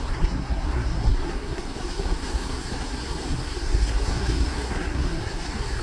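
Wind rushing and rumbling over the microphone of a camera mounted on a moving road bicycle, a steady low rumble.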